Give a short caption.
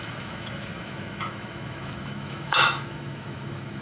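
Metal fork and knife clinking and scraping on a ceramic plate while cutting eggy bread: a scattered series of sharp clinks.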